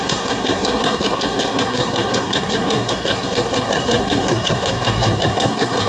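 Sewing machine running steadily, its needle stitching with an even clatter of about six stitches a second as it sews a zig-zag rolled hem along a saree edge.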